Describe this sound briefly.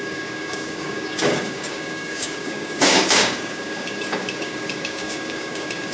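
Short steel pieces being handled and set down on a steel welding table: several sharp metallic clanks with brief ringing.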